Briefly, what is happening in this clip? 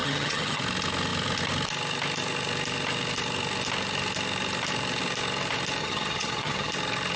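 Model live-steam engine running, driving a line shaft and belt-driven miniature workshop machines.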